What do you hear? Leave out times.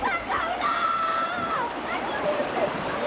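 Shallow river water rushing and splashing over rocks.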